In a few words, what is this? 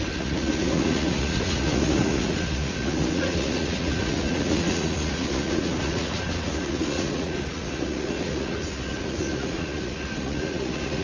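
freight train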